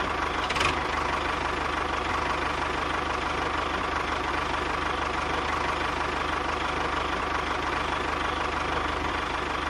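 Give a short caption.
Tractor engine idling steadily, with a few faint clicks.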